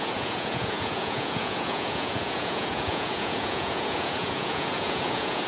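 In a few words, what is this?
rain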